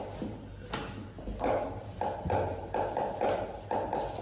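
Trophy case and its plastic wrapping being handled during an unboxing: about ten irregular taps and knocks, each dying away quickly.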